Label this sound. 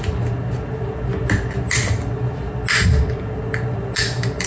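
drink can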